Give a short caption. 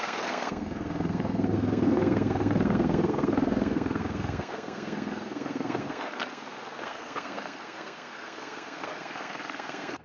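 Marine MV-22 Osprey tiltrotor aircraft running on a ship's flight deck: a steady, loud turbine-and-rotor noise.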